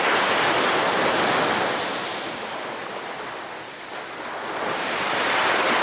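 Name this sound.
ocean waves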